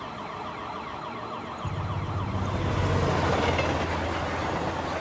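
A train-like rumble with a rapid, repeating falling whine over it. A deep hum joins about one and a half seconds in and it grows louder.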